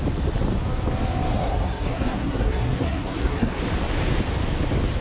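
Strong wind buffeting the microphone over the steady wash of ocean surf breaking on a beach.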